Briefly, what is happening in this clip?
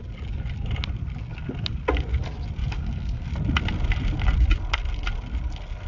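Wind buffeting the microphone during a bicycle ride, with scattered light clicks and rattles from the bike.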